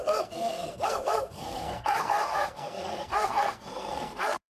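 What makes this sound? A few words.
dog bark imitation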